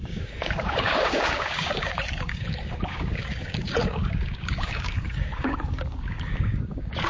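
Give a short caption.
Shallow seawater splashing and sloshing in several bursts as hands rake through the water and sand for cockles, with a few sharp clicks. Wind rumbles on the microphone underneath.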